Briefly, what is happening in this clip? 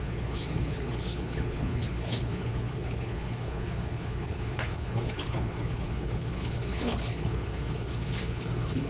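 A steady low room hum throughout, with a few small scattered clicks and taps as a plastic glue bottle and tools are handled on the table.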